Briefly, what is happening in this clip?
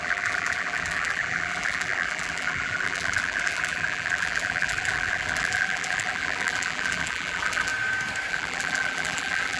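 N-scale model hopper wagons rolling along the track, their metal wheels making fast, irregular clicking over the rail joints, over a steady electric whine from the model locomotive with its DCC sound decoder.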